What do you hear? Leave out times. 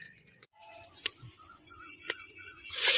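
Pieces of fish deep-frying in a wide aluminium pan of hot oil over a wood fire.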